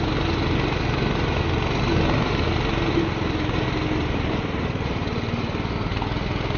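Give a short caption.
Small engine of a motorized towing sled (motor dog) running steadily under load, its pitch rising and falling a little with the throttle.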